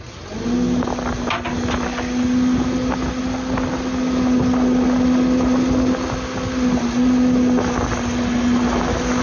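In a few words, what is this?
excavator engine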